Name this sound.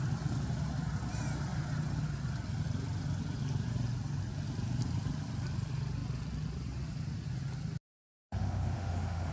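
rumble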